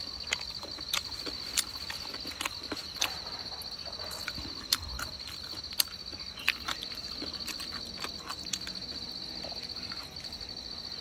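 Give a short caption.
Wet chewing and lip-smacking clicks from a person eating a soft, glutinous cake in chili sauce.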